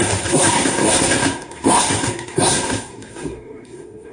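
Tailoring sewing machine stitching a cotton handkerchief hem with a rapid needle clatter, in two runs with a brief pause between them, stopping about three seconds in.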